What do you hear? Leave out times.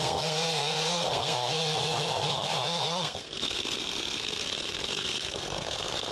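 Gasoline chainsaw cutting through a fallen tree trunk, the engine running hard under load in two long stretches with somewhat quieter running between them.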